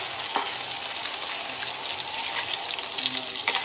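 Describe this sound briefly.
Semolina-coated catla fish pieces shallow-frying in hot oil in a stainless steel pot, turned after browning on one side, with a steady crackling sizzle. A few short knocks and scrapes of a steel spatula against the pot stand out.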